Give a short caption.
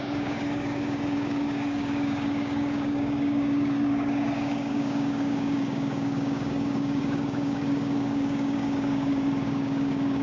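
Kirloskar rice harvester running with a steady engine drone and a strong hum.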